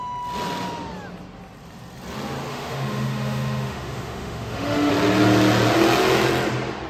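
Monster truck engine revving in an arena, its pitch shifting and growing loudest about five seconds in. A high held whine fades out about a second in.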